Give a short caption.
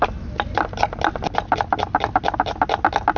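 Knife chopping onions on a wooden chopping block.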